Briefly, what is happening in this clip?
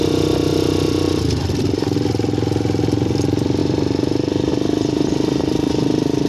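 Small motorcycle engine running steadily while being ridden.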